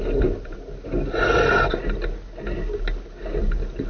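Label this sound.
boat hull water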